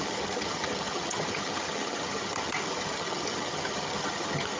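A few faint, short clicks of the HTC HD2's hardware buttons being pressed to move the highlight through the MAGLDR boot menu toward AD Recovery: one about a second in, a quick pair in the middle, and one near the end.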